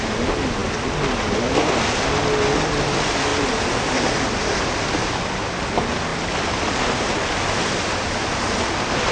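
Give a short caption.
Speedboat engines running hard as the boats cross choppy water, over wind on the microphone and breaking surf.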